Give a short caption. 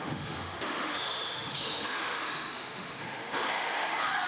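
Squash rally.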